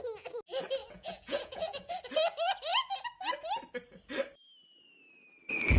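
A baby belly-laughing hard in quick repeated peals for about four seconds. A thin whistle follows, slowly falling in pitch. Near the end a loud explosion starts.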